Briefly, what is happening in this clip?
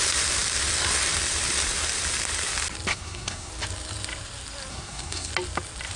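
Food sizzling as it fries in hot oil in a pan.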